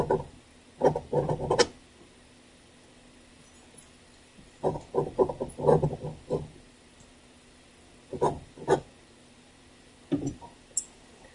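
Paintbrush with oil paint scrubbing across loose canvas: faint scratchy strokes in several short bursts, with pauses between.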